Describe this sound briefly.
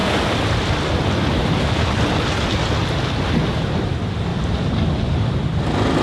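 Waves washing against a rocky shore with wind.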